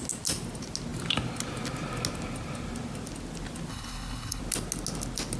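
Lock pick and tension wrench working the pins of a small pin-tumbler lock cylinder: scattered faint clicks and light metal scraping, with a few sharper clicks about half a second in and around five seconds.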